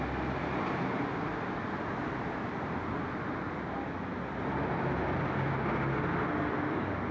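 Road traffic passing on a wet street: a steady rush that swells as a vehicle goes by about four and a half to six and a half seconds in.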